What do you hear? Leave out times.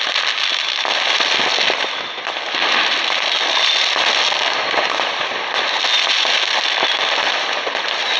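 New Year's fireworks going off across a town: a constant crackle of firecrackers and rockets with frequent sharp bangs, one after another at irregular intervals.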